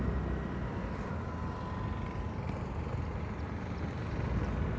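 Motorcycle being ridden along the road, a steady drone of engine and road noise heard from the rider's seat.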